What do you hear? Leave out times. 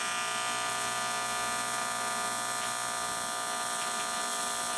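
AC TIG welding arc on aluminum, buzzing steadily as a fillet weld is run on a T-joint.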